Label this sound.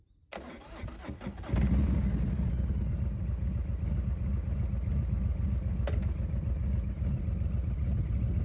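motorcycle engine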